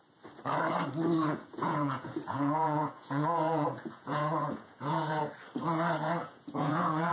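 Two dogs play-growling as they wrestle: a run of about eight short growls, each rising and falling in pitch, about one a second.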